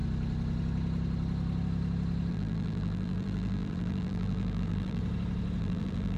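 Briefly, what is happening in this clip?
Brockway semi truck's engine running steadily while the truck is driven, heard from inside the cab as a constant low drone.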